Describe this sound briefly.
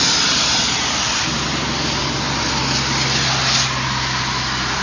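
Aerosol spray-paint can hissing as paint is sprayed onto a concrete wall, over steady road traffic.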